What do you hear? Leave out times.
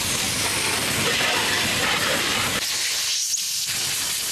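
High-pressure washer jet spraying water onto a scooter and the wet concrete around it.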